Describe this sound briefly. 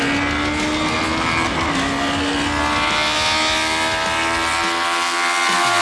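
Drag-racing cars, a Subaru Impreza STi and a Honda Civic with a B18 four-cylinder engine, launching and accelerating hard down the strip.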